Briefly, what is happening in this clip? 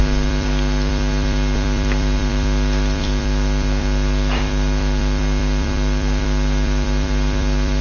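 Steady electrical mains hum with a stack of harmonics, carried on the recording's audio. A few faint clicks come through it.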